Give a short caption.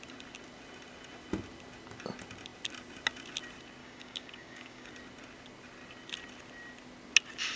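Handling noise from an LED-matrix hourglass being tilted and turned by hand: scattered light clicks and scrapes.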